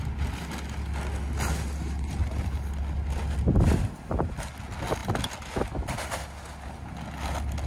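Rear-loader garbage truck idling while paper yard-waste bags are thrown into its hopper, with a loud thump a little under four seconds in followed by several knocks and bangs of bags and a can.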